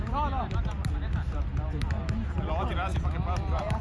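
A football being kicked and volleyed between players: a few sharp thuds of boot on ball, about a second apart, over men's voices chattering and calling.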